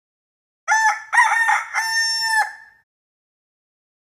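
A rooster crowing once, starting about a second in: two short notes and then a long held note that cuts off sharply.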